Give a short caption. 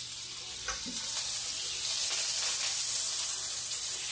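Food sizzling and frying in a preheated skillet.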